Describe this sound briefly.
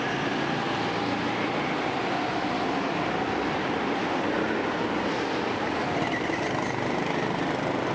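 Several go-kart engines running on an indoor track, a steady dense din with the pitch of passing karts sliding up and down now and then.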